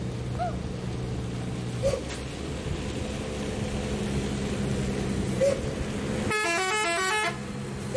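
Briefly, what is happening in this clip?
Heavy truck engine running as vehicles pass slowly on a wet road, with several short horn toots.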